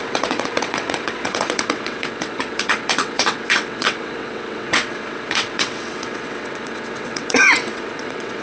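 Computer keyboard typing in quick irregular runs of keystrokes, thinning to a few single clicks. About seven seconds in, a short vocal noise like a cough.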